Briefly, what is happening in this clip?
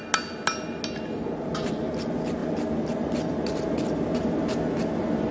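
Hand hammer striking red-hot damascus steel on an anvil.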